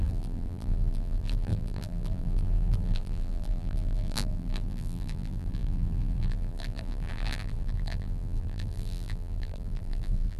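Car cabin noise while driving: a steady low engine and road rumble, with frequent light clicks and rattles.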